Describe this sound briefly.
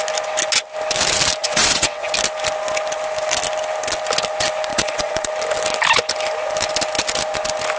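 Small brass and steel parts clicking, tapping and scraping as a brass base plate and a Wilesco D52 steam engine are handled and screwed together, over a faint steady hum.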